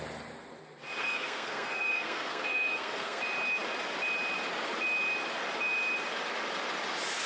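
Fire service rescue tender's reversing alarm beeping about seven times, one steady note every two-thirds of a second or so, over the truck's engine noise as it backs into the station bay. Near the end comes a short hiss of air brakes.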